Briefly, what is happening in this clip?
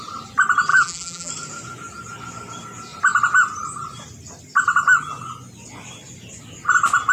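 Zebra dove (perkutut) singing.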